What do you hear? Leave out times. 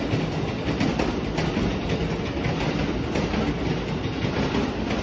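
Electric train running on the station tracks.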